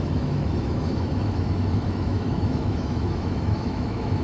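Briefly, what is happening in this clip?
Steady low hum with a faint hiss, unchanging throughout: background room noise.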